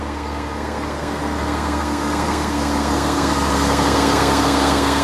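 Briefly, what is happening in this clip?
Scania SBAT 111S (Tgb 40) military 6x6 truck's turbocharged six-cylinder diesel running as the truck drives.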